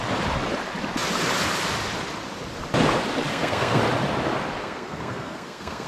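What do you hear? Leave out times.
Sea waves washing onto a sand beach.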